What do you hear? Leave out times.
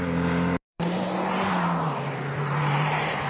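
Sport motorcycle engines revving hard as the bikes accelerate out of corners, the pitch climbing through each gear and dropping at every upshift, in a string of pass-bys.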